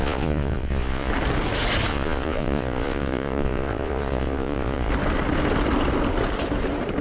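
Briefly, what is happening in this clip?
Mountain bike riding over wet, puddled trail, heard on a bike-mounted or rider-worn camera: a loud, steady rumble of wind on the microphone and tyres on the ground, with frequent knocks and rattles from the bike over bumps and a wavering hum throughout.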